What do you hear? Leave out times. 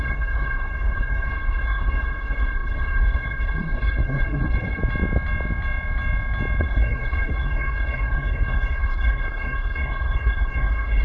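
Grade-crossing warning bell ringing steadily while the crossing signals flash for an approaching train.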